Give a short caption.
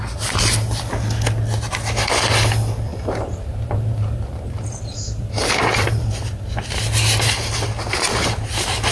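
Irregular rustling, scraping and soft knocks of cloth rubbing against a covered, jostled camera microphone, over a steady low hum.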